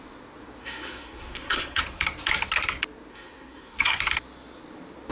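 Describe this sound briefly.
Typing on a computer keyboard: three runs of quick keystrokes with pauses between them.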